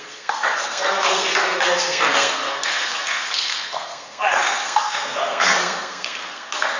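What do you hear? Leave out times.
Table tennis ball clicking off bats and table in repeated rallies, with people's voices in between.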